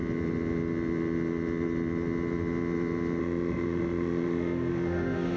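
Yamaha RX-King's two-stroke single-cylinder engine running steadily at cruising speed, heard from the rider's seat, with wind rumble on the microphone.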